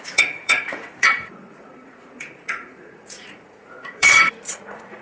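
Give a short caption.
Forks and cutlery clinking against plates during a meal.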